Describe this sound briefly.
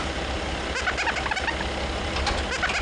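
Truck-mounted aerial work platform with its engine running steadily while the boom moves.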